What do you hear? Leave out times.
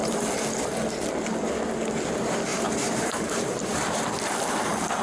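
Rubbing and rustling of clothing against a body-worn camera's microphone as an officer searches a handcuffed man's pockets, over the steady hum of an idling vehicle, with a few light clicks.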